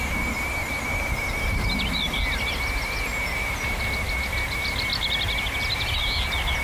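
Wind buffeting the microphone with low rumbles, over birds singing in short chirps and a rapid trill of repeated notes towards the middle and later part. A steady thin high whine runs underneath.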